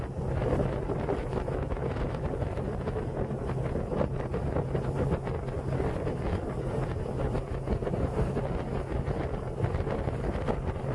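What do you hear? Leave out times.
Motorboat under way.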